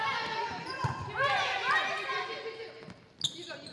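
Volleyball practice in a gym: players' voices calling out, with a volleyball struck sharply once near the end.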